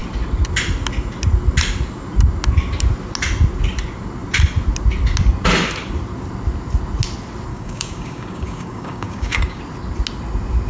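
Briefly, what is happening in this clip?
Irregular small plastic clicks as the buttons of handheld gate remote fobs are pressed and the fobs are handled.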